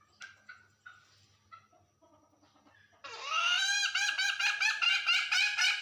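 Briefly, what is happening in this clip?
Hen giving a long, unbroken run of rapid, evenly repeated cackling notes.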